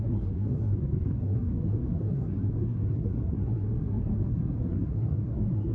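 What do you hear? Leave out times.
Cabin noise aboard an Airbus A330-200: loud, steady low rumble of its Rolls-Royce Trent 700 engines and the airflow.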